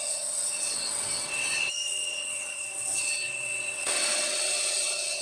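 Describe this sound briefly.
Table saw running and ripping a wooden board, a steady motor whine over the rasp of the blade cutting through the wood. The sound changes abruptly a few times, as between separate cuts.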